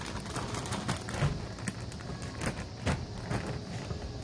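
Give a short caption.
Plastic zip-top bag rustling and crinkling as it is handled and its seal pulled open.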